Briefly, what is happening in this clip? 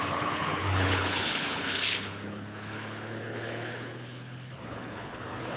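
2026 Porsche 911 Turbo S (992.2) twin-turbo flat-six accelerating hard. Its pitch climbs repeatedly and drops back at each upshift. Several loud rushing surges come through as the car passes close by.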